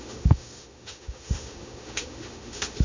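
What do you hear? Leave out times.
Australian Silky Terrier sniffing at a rat cage, with short breathy puffs and scattered dull thumps and taps of its paws on the wooden dresser top.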